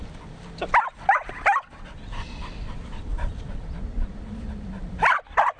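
Australian Shepherd barking excitedly in short, sharp yips: three quick barks a little under a second in and three more near the end.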